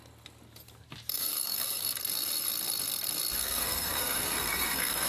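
Self-tailing sheet winch ratcheting: the drum spins and the pawls click in a rapid, continuous run as the jib sheet is hauled around it by hand. The ratcheting sets in about half a second in.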